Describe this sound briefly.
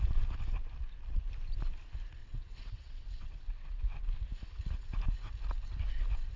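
Mountain bike riding over a bumpy dirt trail: irregular knocks and rattles from the bike at each bump over a steady low rumble, with louder clusters of knocks several times.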